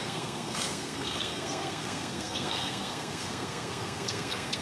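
Outdoor ambience: a steady background hiss with a few short, high bird chirps.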